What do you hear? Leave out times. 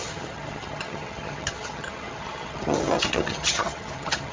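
Pink cardstock being handled on a craft cutting mat.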